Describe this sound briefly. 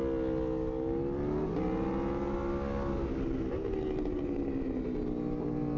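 Aprilia RSV4 Factory's V4 engine with a Yoshimura exhaust, running under riding load.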